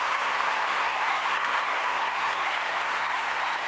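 A large audience applauding steadily, a dense even clapping.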